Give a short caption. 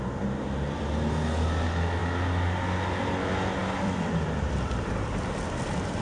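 Small gasoline engine of a Sanfu mini pickup running as the truck is driven about.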